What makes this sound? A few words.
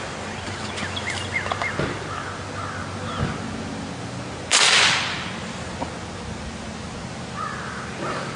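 revolver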